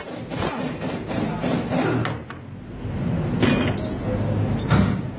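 Irregular metallic clanks and knocks of tools and metal parts during repair work on a pickup's front suspension, several in quick succession in the first two seconds and a few more later on.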